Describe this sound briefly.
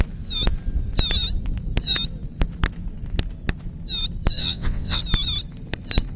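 Pyrotechnic charges popping and crackling in quick, irregular succession, simulating bomb and gunfire hits during a mock air raid by model warplanes. A repeated high wavering chirp sounds over the bangs.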